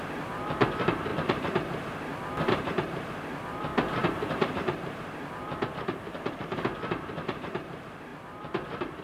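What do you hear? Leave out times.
Closing part of the performance's soundscape score.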